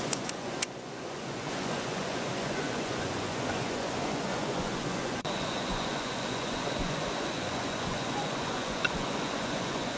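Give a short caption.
River water rushing steadily.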